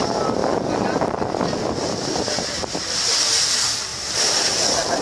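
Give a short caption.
Wind buffeting the microphone and water rushing past a moving passenger boat.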